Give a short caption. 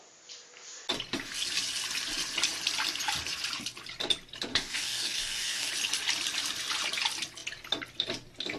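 Bathroom sink faucet running, a steady stream of water splashing into the basin.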